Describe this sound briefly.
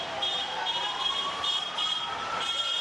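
Police siren wailing.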